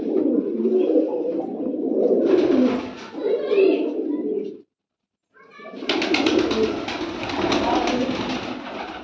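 A flock of domestic pigeons cooing together, a continuous low murmur of overlapping calls. The sound cuts out completely for about half a second just after the middle, then resumes with crackly noise over the cooing.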